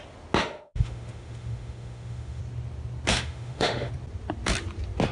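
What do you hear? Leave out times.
Three shots from a hand-held wood, bamboo and horn-tipped bow (a crossbow prod shot by hand). Each release gives a sharp snap of the bowstring.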